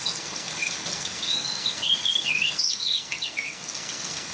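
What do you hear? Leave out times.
Young oriental magpie-robin (kacer) singing in a cage, short chirps and whistled notes coming in quick runs with short pauses between, over the steady hiss of rain.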